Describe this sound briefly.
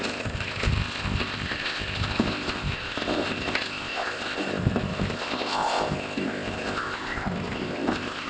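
Mountain bike being ridden over a dirt trail: uneven tyre rumble with scattered rattles and knocks from the bike.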